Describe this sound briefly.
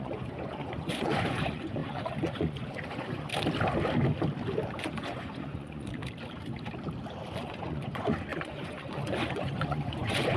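Sea water slapping and splashing irregularly against the hull of a small wooden fishing boat on choppy open water, with wind on the microphone.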